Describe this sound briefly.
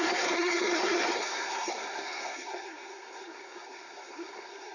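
Countertop blender running, blending oats and water into oat milk.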